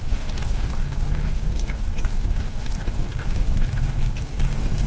Percy Warner Park, Nashville, Tennessee, USA - Streamlet Percy Warner Park
Recording of streamlet in woods cascading down hillside
Tennessee, United States, 15 March 2022